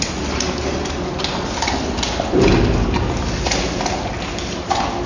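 Large dog eating from a stainless steel bowl: irregular clicks and clinks of teeth and muzzle against the metal bowl, several a second, with one louder bump about two and a half seconds in.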